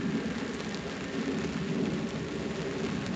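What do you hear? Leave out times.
Steady rain falling, with a low rumble that swells and fades beneath it and a few single drops ticking close by.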